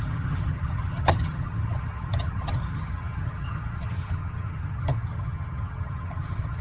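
A screwdriver turning a terminal screw on an electrical outlet, making a few sharp metallic clicks, over a steady low rumble.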